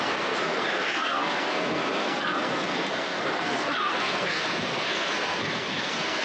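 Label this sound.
waves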